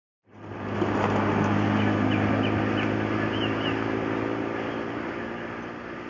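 Birds chirping several times over a steady low hum of outdoor background noise.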